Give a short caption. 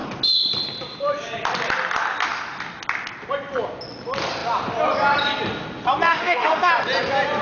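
Basketball bouncing on a hardwood gym floor during play, with players' voices and calls echoing around the gym.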